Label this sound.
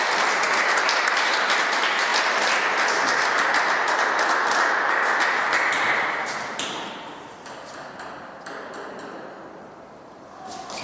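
applause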